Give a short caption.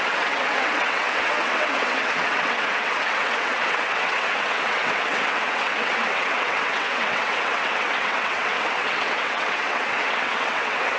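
Sustained applause from a large audience, steady and loud throughout.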